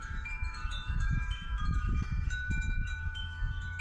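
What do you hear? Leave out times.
Wind chimes ringing in an irregular, overlapping jumble of high notes, with gusts of wind rumbling on the microphone.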